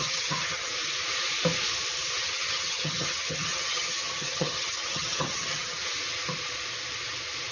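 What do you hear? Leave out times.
Sliced onion frying in oil in an aluminium pressure-cooker pot, stirred with a wooden spoon that knocks against the pot.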